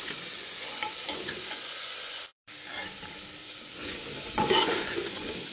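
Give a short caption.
Jackfruit seeds sizzling in hot oil in an aluminium pressure cooker, stirred with a steel ladle that scrapes and clinks against the pot.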